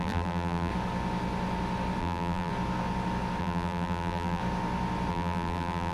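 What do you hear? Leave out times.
A steady machine-like hum with a constant tone.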